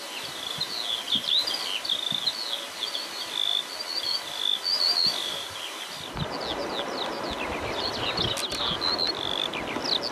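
Dawn chorus of small birds: many quick high chirps and short falling notes overlapping without a break. About six seconds in, a low rushing noise rises underneath the birdsong.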